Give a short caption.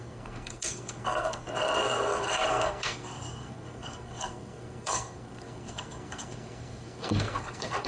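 Metal wire fan clips clicking and scraping against a tower CPU cooler's aluminium fin stack as a fan is clipped onto it. Scattered sharp metallic clicks.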